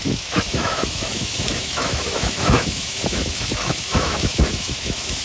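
Batter sizzling on a hot griddle, with irregular taps and scrapes of wooden picks against the plate, and a louder knock at the very end.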